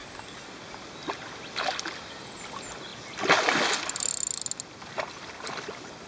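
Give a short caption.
A carp thrashing and splashing at the water's surface, several separate bouts of splashing with quieter lapping water between them.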